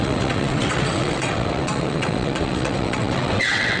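Truck assembly-line noise: a steady din with irregular sharp metallic knocks and clicks of tools working on a chassis, and a brief high whine about three and a half seconds in.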